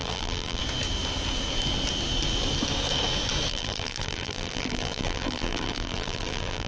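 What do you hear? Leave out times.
Model railway train running on the layout: a small electric motor's steady high-pitched whine with irregular clicking of wheels over rail joints and points.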